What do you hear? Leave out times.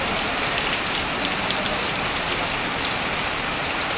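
Heavy rain falling steadily on corrugated metal sheeting and leaves, with a stream of runoff pouring off a roof edge onto the ground. An even hiss sprinkled with many small drop ticks, with no breaks.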